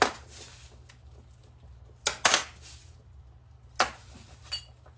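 Loose metal gun parts clacking and clinking as they are handled and set down on a table: a sharp clack right at the start, a close pair about two and a half seconds in, and one more about four seconds in that leaves a short metallic ring. A steady low hum runs underneath.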